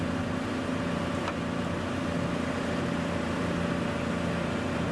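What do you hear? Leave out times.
Cummins L10 diesel engine of a 1990 Champion 740A motor grader running steadily while the hydraulics move the blade.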